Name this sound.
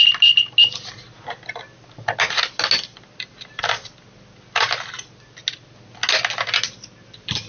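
detector beep, bubble wrap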